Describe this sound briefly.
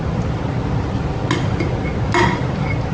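Metal tongs clinking against the stainless steel inner pot and wire trivet of an Instant Pot as chicken thighs are set in: four sharp clinks, each with a short metallic ring.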